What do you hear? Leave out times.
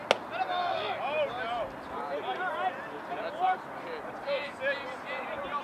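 Indistinct calling and chatter from players and spectators.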